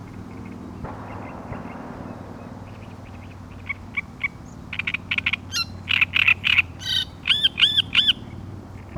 aleja Spacerowa, Siemianowice Śląskie - Great reed warbler
listening to a Great reed warbler at a patch of dense reed
(Sony PCM D50)